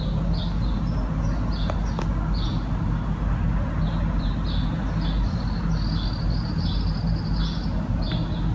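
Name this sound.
bird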